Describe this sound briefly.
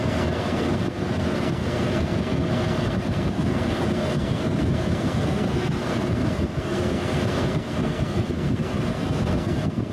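Steady hum of a ship's machinery and ventilation at sea, with two held tones over a noisy rush.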